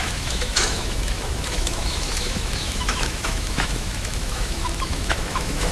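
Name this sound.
goat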